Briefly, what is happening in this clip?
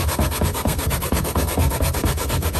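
Sweet cassava root grated by hand on a stainless steel box grater into a metal bowl: rapid repeated scraping strokes.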